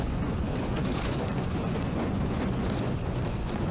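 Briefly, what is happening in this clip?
Steady wind buffeting the microphone of a moving motorbike, over the low running noise of the bike and its tyres on the road.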